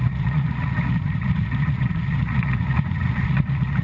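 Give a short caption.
Steady loud rumble and rush of a Škoda ČSD class 475.1 steam locomotive's driving wheels and running gear at speed, heard close beside the wheels.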